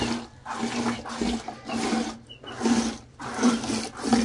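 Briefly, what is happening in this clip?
Cow being milked by hand: jets of milk squirting into a plastic bucket, a short hiss with each pull, repeating in a loose rhythm.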